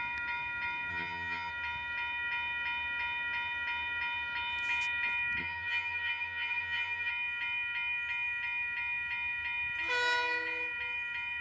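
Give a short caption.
Level crossing warning bells ringing steadily over the low rumble of an approaching DL-class diesel-electric locomotive.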